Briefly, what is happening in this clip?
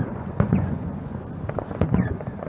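Aerial fireworks shells bursting.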